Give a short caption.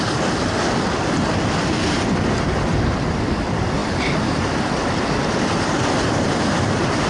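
Ocean surf washing over the rocks of a jetty and up the beach, with wind buffeting the microphone.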